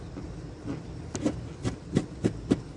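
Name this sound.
kitchenware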